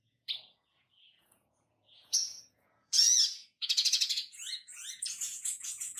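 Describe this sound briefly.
A male olive-backed sunbird (sogok ontong) singing: sharp, high single chirps between bursts of rapid twittering.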